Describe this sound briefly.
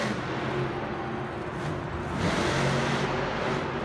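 Full-size monster truck's supercharged V8 revving hard over and over. The engine note climbs and falls in repeated surges as the truck pulls wheelies and turns around the arena.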